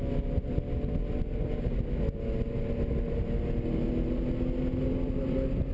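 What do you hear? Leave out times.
Inside the cabin of a 2003 BMW 330i at speed on a race track. The 3.0-litre straight-six engine runs under load over a dense low rumble.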